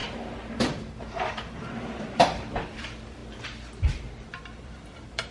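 Spatula clinking and scraping against a pan as a baked turkey burger is lifted out, with a few sharp knocks, the loudest about two seconds in, and a dull thump about three and a half seconds in.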